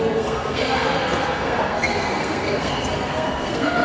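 The sounds of a busy badminton hall in play: sneakers squeak in short high chirps on the court mats and rackets strike shuttlecocks in sharp clicks. Players' voices carry through the hall's echo underneath.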